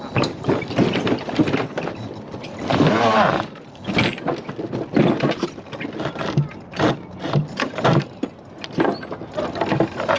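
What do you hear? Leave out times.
Mobility scooter jolting over the planks of a wooden footbridge: an uneven run of knocks and rattles.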